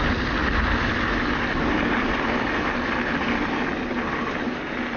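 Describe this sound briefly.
Norco Fluid full-suspension mountain bike rolling along a dirt trail, heard from the handlebars.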